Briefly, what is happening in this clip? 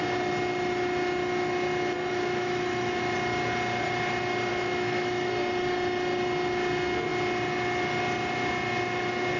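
Hydraulic power unit of a 1999 Adira CNC hydraulic press brake running: its 12 HP electric motor and pump give a steady hum with a high, even whine.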